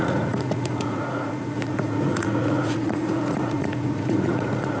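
Stylus tapping and clicking on a tablet screen during handwriting: a run of faint, irregular clicks over a faint steady hum.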